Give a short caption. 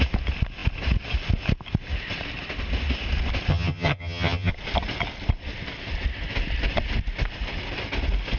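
Summer bobsled on wheels running at speed down a concrete bobsled track: a loud, continuous rumble and rattle from the sled, with many sharp knocks and jolts through the curves and wind rushing over the onboard camera.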